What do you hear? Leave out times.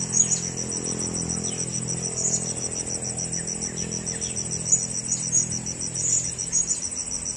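Insects chirring steadily in a fast, even, high-pitched pulse, with a few short high chirps scattered over it and a low steady drone underneath.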